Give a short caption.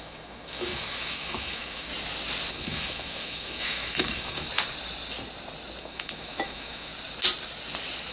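Tomatillos, chiles and garlic cloves set down one at a time on a metal comal: scattered light knocks and taps.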